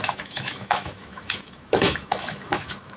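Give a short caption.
Hand mixing sliced raw beef in its lemon-juice marinade in a plastic tub: irregular soft wet squishes and small taps of fingers against the plastic.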